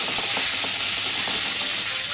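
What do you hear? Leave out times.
Surmai (king mackerel) steaks sizzling steadily as they shallow-fry in hot oil in an aluminium kadai, with light scrapes and taps of a spatula turning them.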